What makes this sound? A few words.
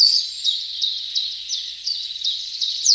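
bird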